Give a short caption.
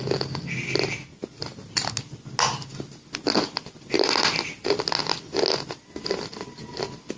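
Slate pencil pieces being bitten and chewed.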